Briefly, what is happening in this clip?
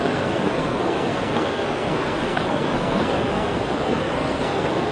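Shallow stream running over stones in a riffle, a steady rushing of water.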